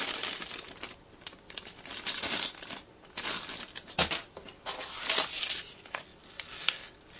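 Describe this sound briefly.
Packaging being handled: a cardboard box opened and a plastic anti-static bag and bubble wrap crinkling and rustling in the hands in irregular bursts.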